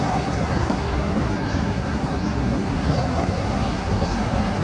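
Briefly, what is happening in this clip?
Farm tractors' diesel engines running steadily while pulling small round straw balers across rice stubble.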